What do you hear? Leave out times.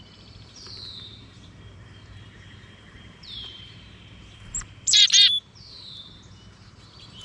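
Wild songbirds.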